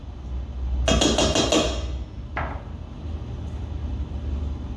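A knife blade tapping and scraping against a stainless steel mixing bowl: a quick run of about six metallic taps about a second in, then a single ringing clink. It is knocking lemon zest off the blade into the bowl.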